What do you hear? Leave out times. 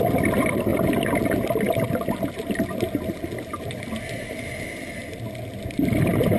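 Scuba diver's regulator breathing heard underwater through the camera housing: exhaled bubbles gurgling and rushing in loud stretches, with quieter gaps between breaths.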